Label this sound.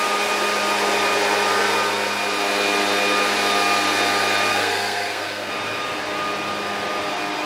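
motor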